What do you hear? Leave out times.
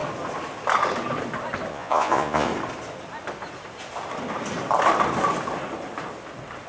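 Indistinct talk among people in a bowling alley, mixed with occasional thuds of bowling balls and pins.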